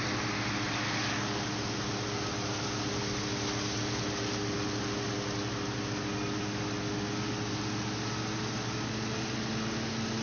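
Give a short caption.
Engine of a moving road vehicle running steadily, its hum drifting slowly up and down in pitch, over a steady rush of road and wind noise.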